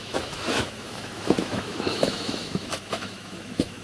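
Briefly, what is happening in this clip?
Soft, irregular scuffling and light thumps of a long-haired ginger cat wrestling with a white kitten on a rug.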